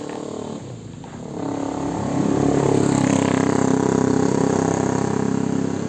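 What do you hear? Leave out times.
A motor vehicle's engine running.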